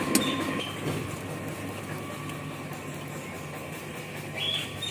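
Steady low hum of a running motor, with a short click just after the start and bird chirps near the end.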